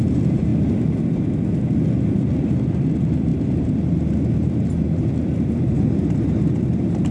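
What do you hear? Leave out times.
Steady, loud cabin drone of a jet airliner in flight, heard from a window seat: engine noise and rushing air.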